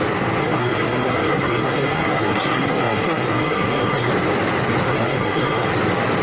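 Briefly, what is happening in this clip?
Steady rushing kitchen noise at the stove.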